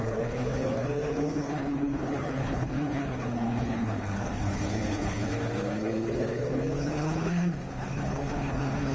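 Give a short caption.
Rotax DD2 kart's 125 cc two-stroke single-cylinder engine at racing speed. Its note climbs under acceleration and falls away several times as the kart slows for corners.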